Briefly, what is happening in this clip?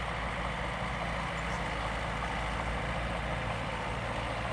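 Heavy diesel engine of earthmoving machinery running steadily, getting gradually louder.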